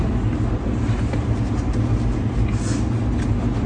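Steady low background hum of a room, with a few faint clicks and soft rustles.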